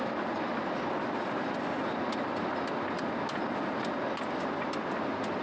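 Steady road and engine noise heard inside the cabin of a moving car, with a few faint light clicks.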